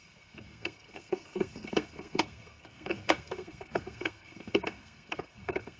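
Irregular clicks and knocks of hard plastic and metal parts being handled in a car's engine bay, with clips and fittings being worked by hand behind the air-cleaner housing.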